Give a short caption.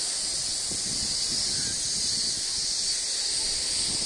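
Wind buffeting the microphone in uneven low rumbles under a steady high-pitched hiss.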